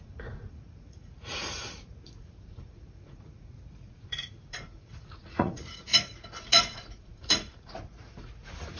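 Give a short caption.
Close-up eating sounds: chewing and swallowing, with scattered clicks and clinks of chopsticks, a plate and a drinking glass.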